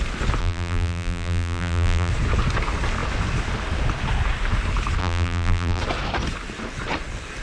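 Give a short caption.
A 2019 YT Capra carbon mountain bike riding down a trail: tyres on dirt, with frequent knocks and rattles from the bike over rough ground and wind rumbling on the GoPro's microphone.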